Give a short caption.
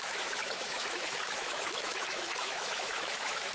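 Small mountain river running fast and shallow over stones and gravel: a steady rush of water, bright and hissy, with little deep rumble.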